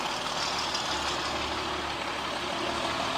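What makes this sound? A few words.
tractor engine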